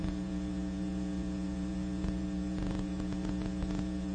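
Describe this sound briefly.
Steady electrical mains hum with a few faint crackles now and then, and no other sound.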